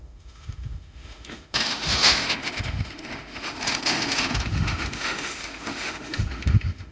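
A white groundsheet being shaken out and spread on the ground: a loud crinkling, crackling rustle that starts suddenly about one and a half seconds in and dies down near the end, after a few soft handling thumps.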